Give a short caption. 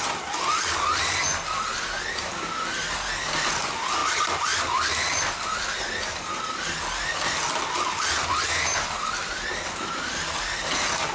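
Scalextric Ford Focus WRC slot car's sidewinder electric motor whining round the track, its pitch rising again and again as it accelerates out of the corners.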